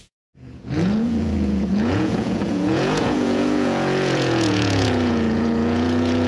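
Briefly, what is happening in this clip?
Classic sports racing car's engine accelerating hard: its pitch climbs, dips briefly at a gear change and climbs again.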